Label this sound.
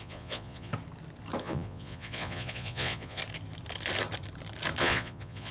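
foil wrapper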